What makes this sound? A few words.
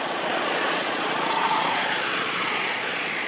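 ambient noise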